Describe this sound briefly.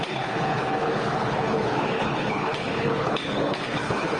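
Air hockey mallets hitting the puck and the puck knocking against the table's rails: a handful of sharp knocks over steady background noise.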